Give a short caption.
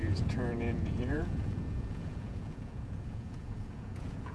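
Vehicle driving along a road, heard from inside.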